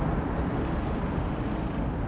Berlin: Vermessungspunkt Friedelstraße / Maybachufer - Klangvermessung Kreuzkölln ::: 30.11.2011 ::: 16:20
Berlin, Germany, 30 November 2011